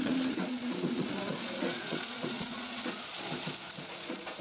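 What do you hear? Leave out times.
Small meat patties sizzling steadily as they fry in a nonstick pan.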